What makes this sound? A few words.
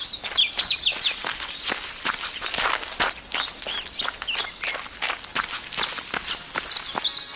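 footsteps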